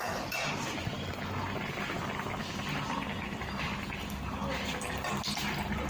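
A metal slotted spoon clinks twice against a cast-iron kadai, with faint sizzling of oil deep-frying a ball of dough. A couple more metal clinks come near the end.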